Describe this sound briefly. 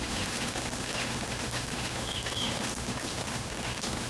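Steady rain falling, with many sharp drip ticks close by. A bird chirps several times, short falling notes, often two in quick succession.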